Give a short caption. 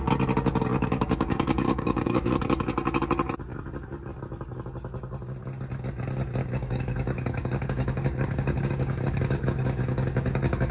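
Johnson V4 two-stroke outboard motor running on flush muffs fed by a garden hose, rinsing salt water out of its cooling system.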